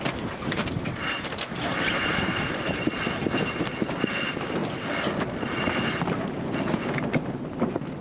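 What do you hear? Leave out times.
Wind buffeting the microphone and water rushing along the hull of a sailboat heeled under sail.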